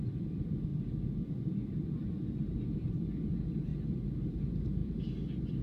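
Steady low rumble of a Boeing 737-300 heard from inside the passenger cabin: its CFM56-3 turbofan engines and the rushing airflow over the fuselage. A faint steady whine sits above the rumble.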